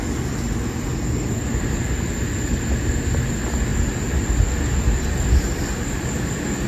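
Evening outdoor ambience: a steady high-pitched drone of insects, over a low rumble that swells a few times around the middle.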